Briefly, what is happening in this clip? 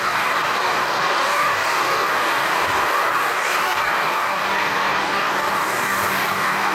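Boeing 777-300ER's twin GE90-115B turbofan engines running loud and steady as the airliner rolls out along the runway just after touchdown.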